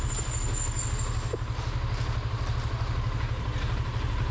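Motorcycle engine idling steadily at a standstill, a fast, even low pulsing from the exhaust.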